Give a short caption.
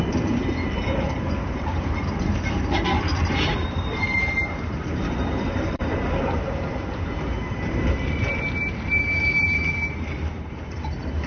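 A modern low-floor electric tram rolling past close by, its wheels on the rails making a steady low rumble.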